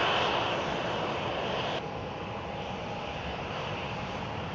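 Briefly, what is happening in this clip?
Jet airliner engines running, a loud rushing noise that swells and fades with sudden jumps in level.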